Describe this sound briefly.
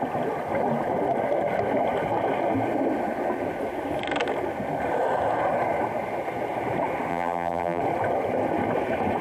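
Underwater sound of scuba diving.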